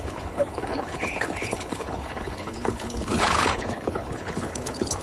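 Hooves of a pair of horses clip-clopping as they pull a carriage along a snowy track, an irregular run of soft knocks over a steady low rumble. A brief louder rush of noise comes about three and a half seconds in.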